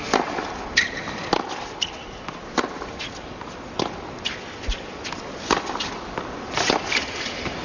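Tennis rally on a hard court: racquets striking the ball and the ball bouncing, sharp pops every half second to a second or so, with a few short sneaker squeaks.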